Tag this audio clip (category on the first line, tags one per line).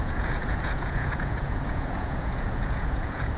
Soundscapes > Nature
phenological-recording
natural-soundscape
sound-installation
raspberry-pi
artistic-intervention
alice-holt-forest
modified-soundscape
data-to-sound
weather-data
nature
soundscape
Dendrophone
field-recording